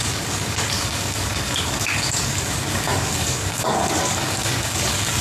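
Sliced onions sizzling and crackling in hot oil in a metal wok as they are sautéed. About three and a half seconds in, and again near the end, a metal spatula scrapes across the pan as the onions are stirred.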